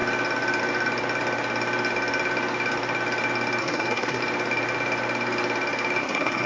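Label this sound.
milling machine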